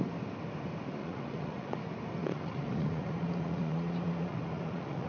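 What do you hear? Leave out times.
Car driving: a steady engine hum and road noise.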